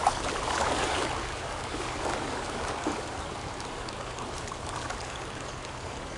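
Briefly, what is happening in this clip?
Shallow shore water lapping and sloshing around a wading angler's legs and the rod and reel.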